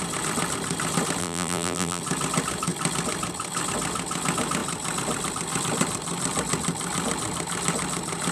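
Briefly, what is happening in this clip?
Sewing machine starting up and running steadily, stitching through a layered quilt during free-motion quilting.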